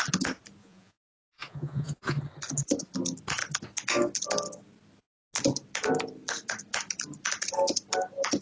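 Typing on a computer keyboard: runs of quick key clicks, broken by short pauses about half a second in and again around the middle.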